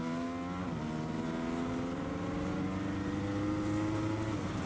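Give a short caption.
Yamaha R1 sportbike's inline-four engine at racing speed.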